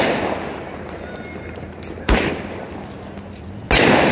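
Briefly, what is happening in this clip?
Aerial firework shells bursting overhead in a steady barrage.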